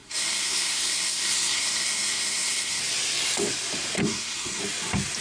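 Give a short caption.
Hand-held water sprayer misting a snake enclosure.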